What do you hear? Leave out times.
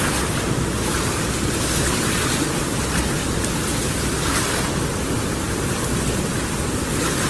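River water rushing steadily, with wind on the microphone and a few brief louder surges.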